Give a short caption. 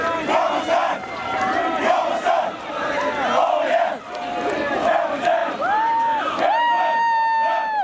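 A crowd of voices yelling and cheering, with long drawn-out shouts rising above the din.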